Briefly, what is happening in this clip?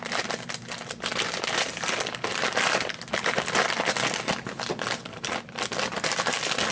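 Foil blind bag being torn open and crumpled in the hands.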